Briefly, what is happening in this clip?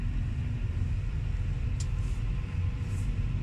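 Farm tractors, a Fendt at the front, driving past close by on a road, their engines running with a steady whine.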